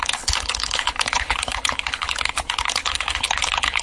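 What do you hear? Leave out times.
Fast touch-typing on a mechanical keyboard fitted with partly lubed Gateron Optical Brown tactile switches, spring-swapped and filmed: a rapid, continuous stream of key clacks with a few brief pauses.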